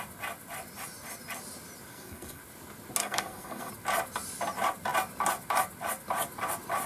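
Steel nuts being spun by hand onto the threaded tool-post stud of a mini lathe's compound slide. The thread makes faint, rhythmic ticks, about three a second, with a short pause partway through.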